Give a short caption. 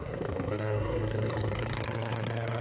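Several classic racing motorcycles' engines at speed.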